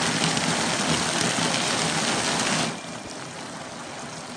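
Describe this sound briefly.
Water from an illuminated decorative fountain splashing down into its basin as a loud, even rush.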